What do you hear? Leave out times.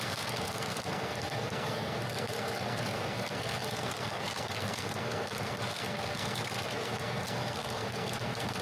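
Fresh baby spinach leaves going into a skillet of hot melted butter, sizzling and crackling as they hit the fat.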